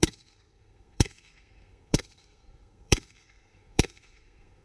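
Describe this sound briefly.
Suppressed .22 LR shots from a GSG Firefly pistol fitted with a Silencerco Warlock 2 suppressor.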